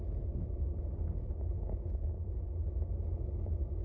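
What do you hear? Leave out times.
Heavy wind buffeting on the microphone of a camera moving at speed down a road, a loud, steady low rumble with brief gusty swells.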